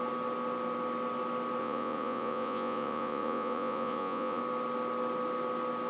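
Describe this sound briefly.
Steady background machine hum holding several fixed pitches over a faint hiss, with no change from start to end.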